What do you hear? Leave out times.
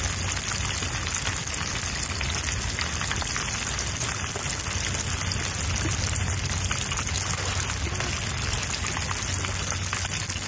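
Fish fillets frying in hot oil in a pan on a portable gas camp stove.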